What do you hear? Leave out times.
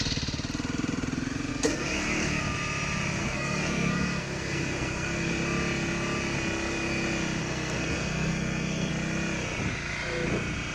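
Honda CRF250L's single-cylinder four-stroke engine running under way, its pitch rising and falling again and again as the throttle is opened and closed.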